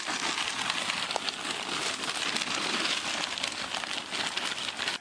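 Lump charcoal pouring from a bag into a metal smoker firebox: a dense, rain-like clatter of pieces tumbling over one another, which stops abruptly near the end.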